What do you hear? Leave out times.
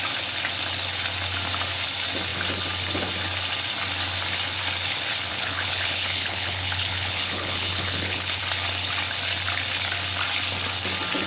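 Battered chicken pieces deep-frying in hot oil in an aluminium wok: a steady sizzle, over a low steady hum.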